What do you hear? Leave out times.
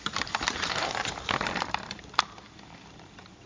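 Plastic scanner housing of a Canon inkjet multifunction printer being pried apart by hand: irregular clicks of tabs releasing and scraping of plastic parts as the glass top comes off.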